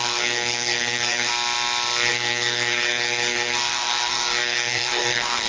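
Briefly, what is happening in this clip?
Electric Dremel engraver buzzing steadily as its engraving tip cuts lettering through a paper label into a plastic battery case.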